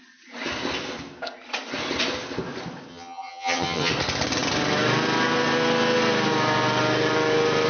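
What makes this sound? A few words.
chopper engine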